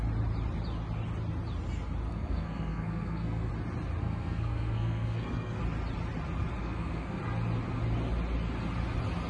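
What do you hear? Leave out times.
Steady rain ambience.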